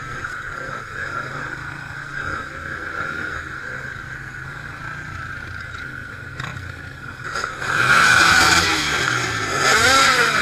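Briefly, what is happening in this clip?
Small dirt bike and quad engines, heard through a helmet-mounted camera.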